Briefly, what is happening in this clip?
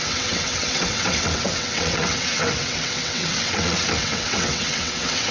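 Onion and tomato paste sizzling in oil in an aluminium pot, with a steady hiss, while a wooden spoon stirs and scrapes it, making frequent small knocks and scrapes against the pot.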